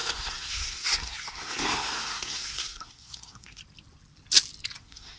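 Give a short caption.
Water sloshing and trickling in shallow, muddy pond water as a wet cast net is handled and a person wades.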